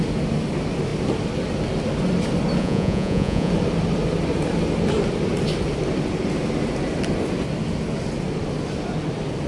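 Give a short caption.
Steady city street traffic noise: the low rumble of road vehicles' engines and tyres, with a few faint clicks.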